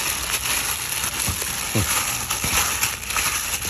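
Plastic bag worn over a hand crinkling as it rubs and mixes spice paste into raw lamb ribs, a continuous light crackle.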